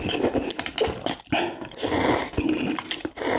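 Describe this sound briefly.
Close-miked eating and food-handling sounds.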